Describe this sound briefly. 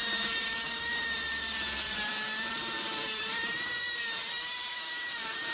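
Handheld electric power tool running at a steady speed, a high motor whine that holds nearly constant pitch with slight wavers, during the dismantling of old window frames.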